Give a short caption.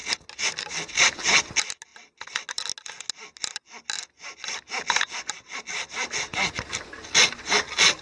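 Hand saw cutting through a cedar log with rhythmic back-and-forth strokes, worked one-handed.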